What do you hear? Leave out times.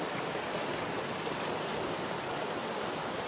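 Mountain stream flowing and splashing over rocks in small rapids, a steady rushing sound.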